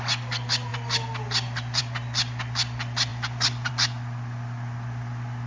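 Cockatiel giving short, evenly repeated chirps, about two and a half a second, breaking off about four seconds in and starting again near the end, over a steady low hum.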